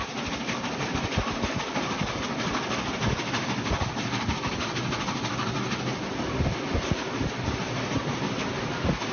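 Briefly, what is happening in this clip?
NSW 36 class steam locomotive 3642 and its carriages passing close by with a dense, rapid clatter.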